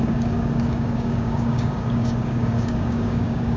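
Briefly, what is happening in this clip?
Running noise inside the cabin of an E5 series Shinkansen.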